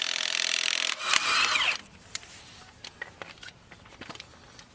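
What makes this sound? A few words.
impact wrench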